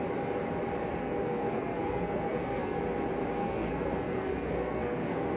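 Steady hum and hiss of a tram standing still with its on-board equipment running, a steady high tone running through it.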